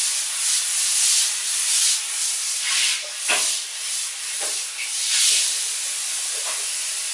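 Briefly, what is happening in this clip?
Handheld shower head spraying hot water over a bathroom washbasin to soak it before cleaning.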